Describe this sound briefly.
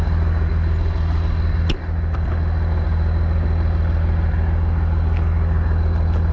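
Perkins diesel engine of a tractor running steadily under load while pulling a plough.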